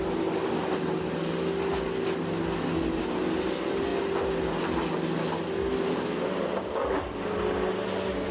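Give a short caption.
Heavy diesel engine of a Morbark 1300 tub grinder running steadily under load, with scattered knocks and cracks from stumps being ground in the tub.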